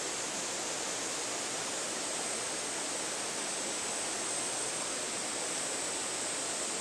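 Steady rush of a mountain river flowing over rocks, with a thin steady high buzz on top.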